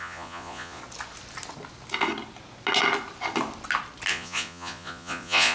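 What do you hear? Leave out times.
A dog chewing and crunching dental chew sticks.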